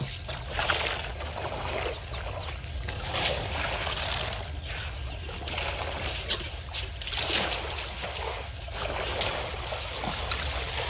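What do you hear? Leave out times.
Elephants and a swimming elephant calf splashing and sloshing water in a waterhole, with irregular splashes over a steady low background rumble.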